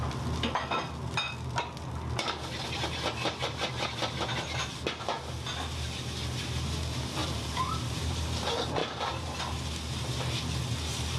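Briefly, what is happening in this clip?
Food sizzling in a pan, with frequent clacks and scrapes of a metal utensil against the pan over a steady low hum.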